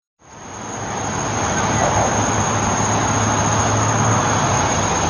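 Insects singing in a steady, high-pitched continuous chorus over an even outdoor background hiss, fading in from silence about half a second in.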